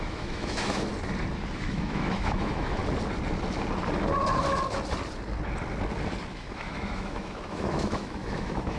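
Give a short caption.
Specialized Turbo Levo electric mountain bike riding fast down a wet dirt trail: steady tyre and wind noise with knocks from bumps.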